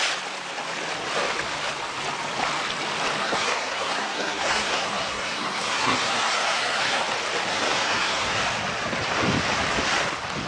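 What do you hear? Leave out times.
Racing sailboat's hull rushing through the water, its bow wave splashing and hissing alongside, mixed with wind buffeting the microphone. The noise is steady with uneven swells in loudness.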